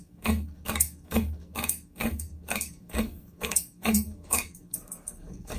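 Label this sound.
pull-chain switch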